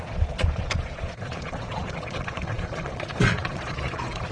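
Buffalo meat curry bubbling and sizzling in a broth in an iron wok, with a few sharp knocks of the ladle against the pan.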